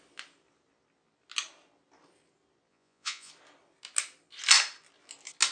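Sharp metallic clicks and clacks from a SIG Sauer P226 pistol being handled. The locked-back slide is released and slams forward with the loudest clack about four and a half seconds in, and a quick pair of clicks follows just before the end.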